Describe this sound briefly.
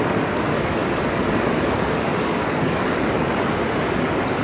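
Mountain river flowing: a steady, even rush of water with no breaks or changes.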